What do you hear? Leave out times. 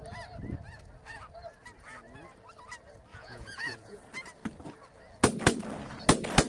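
A large flock of snow geese calling steadily overhead.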